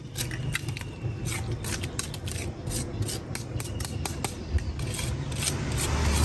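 A metal spoon scraping and tapping inside a perforated stainless-steel colander as soft pulp is knocked out of it into a metal wok. It makes a quick, irregular run of scrapes and clicks.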